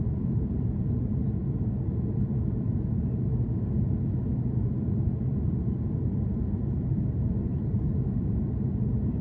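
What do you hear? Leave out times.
Steady cabin noise of a jet airliner in flight, heard at a window seat over the wing: an even, unchanging rumble of engines and rushing air, low-pitched.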